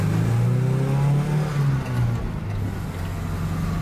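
Datsun 510's engine heard from inside the cabin, rising in pitch as the car accelerates. About two seconds in the note falls away, and the engine runs on at a steady lower pitch.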